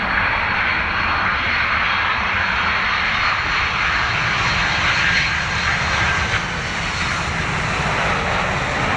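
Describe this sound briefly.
Jet airliner engines.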